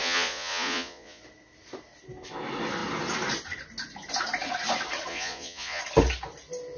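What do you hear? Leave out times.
Wet sponge scrubbing a wooden butcher-block countertop, a rapid rubbing scrape in long stretches, broken by a few sharp knocks of things being handled.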